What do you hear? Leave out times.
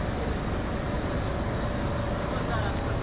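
Busy warehouse and yard ambience: a steady low rumble with indistinct voices of people nearby.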